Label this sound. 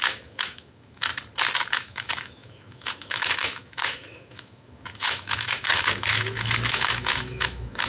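Rubik's cube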